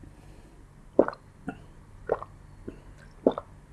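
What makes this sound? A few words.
mouth sounds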